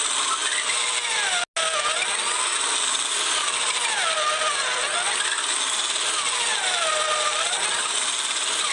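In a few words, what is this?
electric drill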